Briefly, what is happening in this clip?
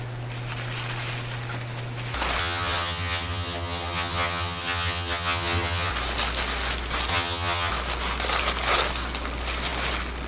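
Thin disposable plastic food gloves crinkling and dried laver (gim) rustling as hands press rice onto the sheet and roll a slim gimbap, with many small crackles.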